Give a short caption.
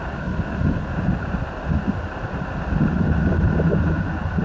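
Wind buffeting the microphone in uneven gusts, over a faint steady low drone of a distant engine.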